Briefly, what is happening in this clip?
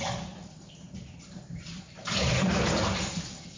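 Kitchen tap running into a sink while dishes are washed.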